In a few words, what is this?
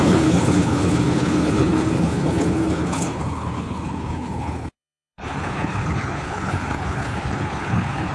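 siren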